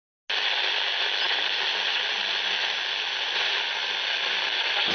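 A steady crackling hiss starts suddenly just under half a second in. About four and a half seconds in, low sounds and steady tones join it.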